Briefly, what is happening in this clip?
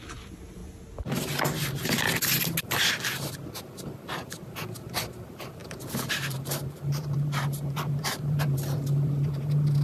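A 0.3 mm fine-liner pen scratching on sketchbook paper as small outlines are drawn: many short, quiet strokes.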